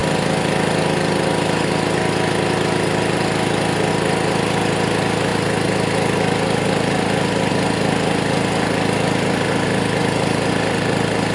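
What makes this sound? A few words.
gas engine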